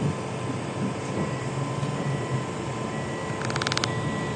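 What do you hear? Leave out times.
Steady low engine hum and cabin noise inside a slowly moving vehicle.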